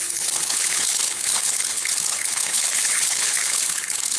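Small F1 firework fountain burning: a loud, steady hiss of spraying sparks with fine crackling all through it, coming on suddenly at the start.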